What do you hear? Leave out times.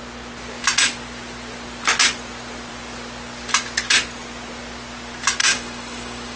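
Zenith Space Command mechanical ultrasonic remote control clicked again and again, its hammer striking a tuned aluminum rod to send the 38.75 kHz mute tone while the receiver's coil is peaked.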